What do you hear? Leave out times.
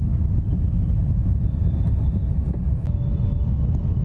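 Steady low rumble of a Tata Nano being driven, its engine and road noise heard from inside the cabin.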